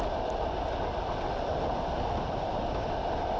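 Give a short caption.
Passenger train carriage running steadily at speed, heard from its window: a continuous rush of wheels on rail and passing air, in heavy rain.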